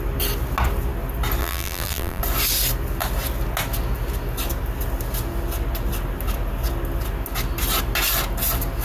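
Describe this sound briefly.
Steel palette knife scraping and spreading thick oil paint across a paint-grinding plate in a long run of short scrapes.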